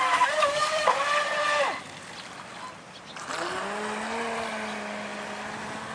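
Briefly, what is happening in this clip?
Feilun FT011 RC speedboat's brushless motor whining as the boat runs flat out across the water, the pitch rising and falling with the throttle.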